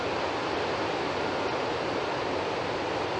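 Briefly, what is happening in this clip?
Water pouring through the open spillway gates of the Afobaka Dam, a steady rush that slowly grows louder, as the surplus water of an overfull reservoir is released into the river.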